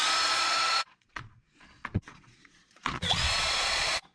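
Cordless electric screwdriver with a nut-driver bit spinning off RC truck wheel nuts: two runs of about a second each, each a whine that rises quickly as the motor spins up and then holds steady, with faint clicks between.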